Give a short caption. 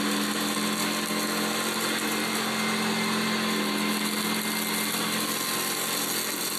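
Hoover U4082 upright vacuum cleaner running steadily as it is pushed back and forth over carpet, a motor hum and whine that shifts slightly in pitch as the load changes.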